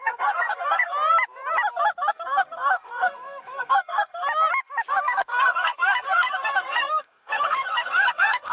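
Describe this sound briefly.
A flock of geese honking and cackling, many short calls overlapping almost without a break.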